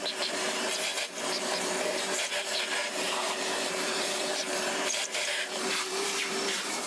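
Shop vacuum running, its hose nozzle sucking old coffee grounds out of the metal doser chamber of a Mazzer Super Jolly grinder, with scattered clicks and knocks. It stops near the end.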